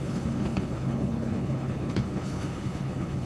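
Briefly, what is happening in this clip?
Off-road 4x4's engine running steadily, heard from inside the cab.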